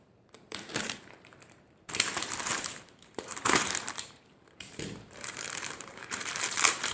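A plastic courier mailer bag crinkles as it is handled, slit with a utility knife and torn open by hand. It is soft at first, then comes in louder, irregular crackling bursts from about one and a half seconds in.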